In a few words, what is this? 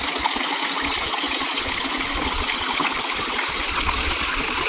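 stream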